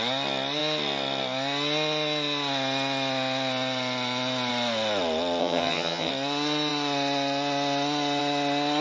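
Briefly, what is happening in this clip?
Gas chainsaw crosscutting a thick timber beam, engine pitch dipping and recovering several times as the chain loads up in the cut.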